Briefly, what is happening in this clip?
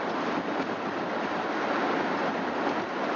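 Steady road and wind noise inside a car cruising at highway speed on a concrete interstate.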